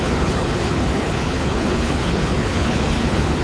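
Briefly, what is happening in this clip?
Steady machinery drone of a ship's engine room, with a faint hum, and a few light clicks of metal parts being handled.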